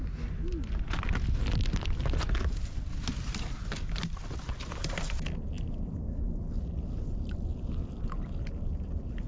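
Crunching and crackling of handling and movement on a wet clay bank, busiest in the first half, then faint scrapes and clicks as wet clay is scooped by hand into a plastic zip bag.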